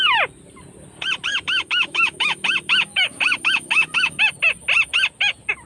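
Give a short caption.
White-browed crake calls used as a lure.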